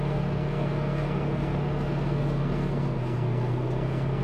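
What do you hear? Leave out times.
Drivetrain noise at the front differential of a 2018 1000XP High Lifter while it is driven.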